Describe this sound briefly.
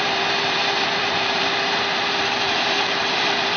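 Zoomlion 4LZ-4.0B combine harvester running steadily while its unloading auger discharges threshed paddy through the spout.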